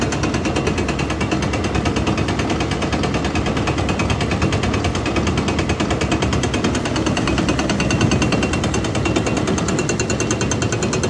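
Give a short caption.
Meadows grist mill grinding dried corn, belt-driven by a 1950 Farmall Cub tractor: a loud, fast, continuous mechanical rattle, with the tractor engine running steadily underneath.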